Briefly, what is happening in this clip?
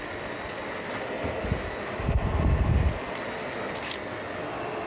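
Shark Professional Lift-Away upright vacuum running steadily on a hard floor.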